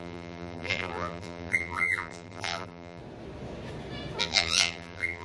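Pet parakeets giving short, loud squawking calls in several clusters, some as arched notes that rise and fall in pitch.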